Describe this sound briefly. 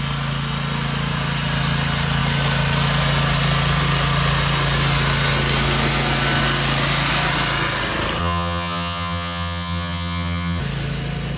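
Small gasoline engine of a ride-on core aerator running steadily as the machine drives across a lawn.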